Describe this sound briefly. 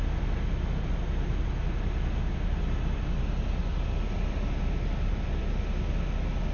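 Helicopter in flight heard from inside the cabin: a loud, steady drone of engine and rotor, heaviest in the low end, with a few faint steady whining tones above it.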